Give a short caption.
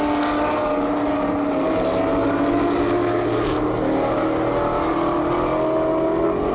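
TVR Griffith race car's V8 engine at full throttle, loud, its pitch climbing through each gear and dropping back at every upshift, over and over.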